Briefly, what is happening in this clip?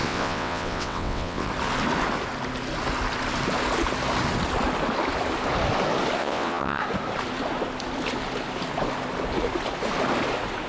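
Wind rushing on the microphone and small waves washing on a lake beach, a steady noisy rush with a faint low hum under it.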